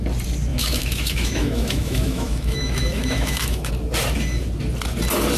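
Earring display cards being handled on their hooks: a few short clicks and rustles of card, the strongest near the end, over a steady low hum.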